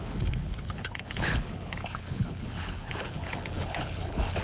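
Spinning reel clicking irregularly as a small bass is played and reeled in on light tackle, with a brief rush of noise about a second in.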